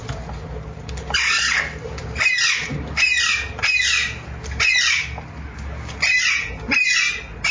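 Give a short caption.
Alexandrine parakeets calling.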